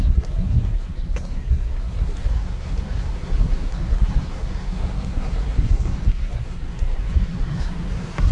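Baby stroller wheels rolling over a paved promenade: a steady low rumble with a few faint knocks.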